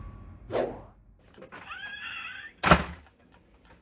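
A wooden cabin door shutting with a single sharp thud about three seconds in.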